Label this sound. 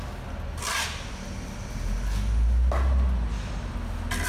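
shovel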